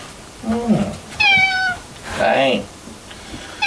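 A domestic cat meowing up at its owner: two long, slightly falling 'naa' calls, about one and a half seconds in and again near the end, the attention-seeking meow its owners read as 'come over here'. A person's short voice answers between the calls.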